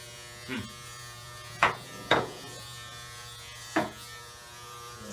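Electric hair clippers running with a steady buzz. Four sharp knocks or taps come over it, the two loudest about two seconds in.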